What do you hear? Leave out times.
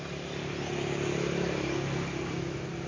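A motor vehicle passing on the road.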